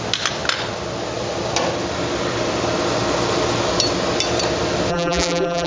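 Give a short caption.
Metal clicks and clinks as a table saw's throat-plate insert is lifted out, the blade area is handled, and the insert is set back into the table.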